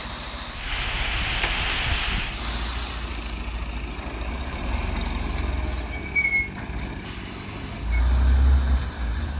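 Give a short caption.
Diesel tipper truck's engine running with a deep, steady drone.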